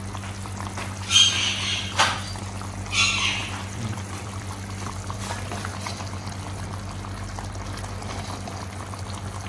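Thick trevally fish-head curry simmering in a pot over a steady low hum, with a few short sloshes of gravy being ladled, about one, two and three seconds in.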